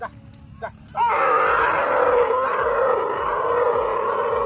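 Dromedary camel bellowing: a few short gurgling grunts, then one long call of about three and a half seconds that wavers in pitch.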